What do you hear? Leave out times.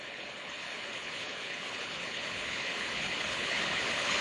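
Long freight train of covered hopper wagons behind an electric locomotive, passing close by on the rails.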